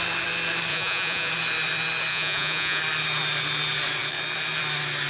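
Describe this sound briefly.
Dremel rotary tool running steadily with a small brass wire brush, scrubbing rust and crud off a brass snap and rivets on an old leather knife sheath.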